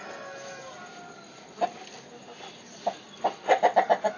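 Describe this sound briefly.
Aseel rooster.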